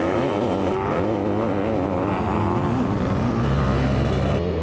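Sidecarcross racing outfit's engine running hard on a dirt track, its pitch wavering quickly up and down as the throttle is worked.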